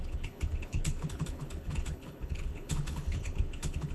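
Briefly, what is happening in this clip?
Rapid, irregular clicking and tapping, with low thumps underneath.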